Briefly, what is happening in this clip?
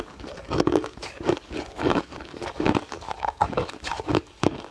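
Ice being bitten and chewed.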